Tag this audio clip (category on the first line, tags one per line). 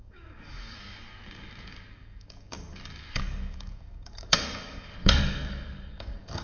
Sound effects > Objects / House appliances
attic
lock
opening